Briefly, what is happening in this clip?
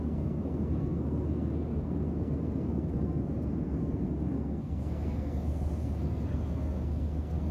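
Steady cabin noise of a Boeing 737-800 in flight: a low, even rush of airflow over the fuselage with the drone of its CFM56 engines underneath.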